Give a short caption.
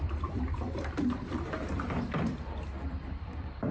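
Water sloshing and gurgling in a plastic water jug as it is lifted out of a plastic bucket waterer, with a few hollow plastic knocks.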